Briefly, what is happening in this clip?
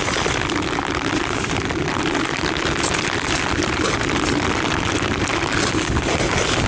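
Rain pattering steadily on the fabric of a small one-person tent, heard from inside, with the crinkle of plastic food packets being handled.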